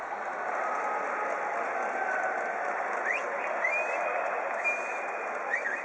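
Baseball stadium crowd applauding and cheering from the stands in a steady wash of noise. A few short rising high-pitched sounds cut through from about halfway on.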